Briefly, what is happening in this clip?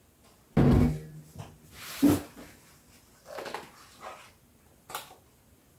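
A series of separate clunks and knocks from a Thermomix's lid and stainless-steel mixing bowl being taken off and handled, with a spatula working the thick dough in the bowl.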